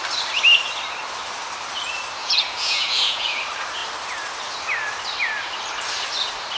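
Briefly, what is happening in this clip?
Birds chirping and calling.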